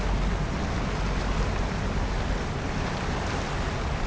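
Sailboat motoring on a calm sea: a steady engine rumble under the rushing of water along the hull and wind on the microphone.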